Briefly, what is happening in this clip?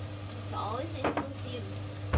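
Fried rice sizzling in a frying pan as a wooden spatula stirs and tosses it.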